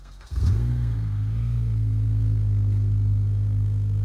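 Acura TSX's K24 four-cylinder engine starting about half a second in, flaring briefly as it catches, then settling into a loud, steady idle.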